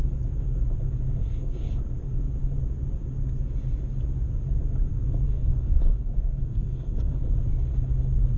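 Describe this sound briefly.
Off-road vehicle's engine running steadily while driving a rough dirt track, a continuous low drone with a few scattered knocks and rattles.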